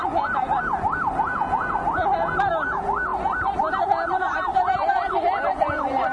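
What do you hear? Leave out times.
Emergency vehicle siren in a fast yelp.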